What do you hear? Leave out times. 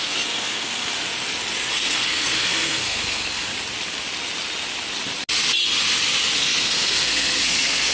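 Heavy rain falling steadily on a street.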